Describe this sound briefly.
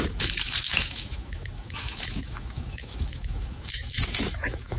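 Cat play-fighting with a person's hand on a laminate floor: irregular scuffling and rubbing.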